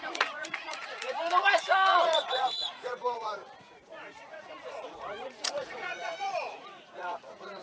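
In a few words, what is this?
voices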